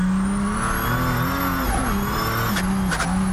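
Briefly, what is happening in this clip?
Mercedes W124 300TD's tuned OM606 straight-six diesel under hard acceleration, its engine note climbing and dropping back again and again through the gears.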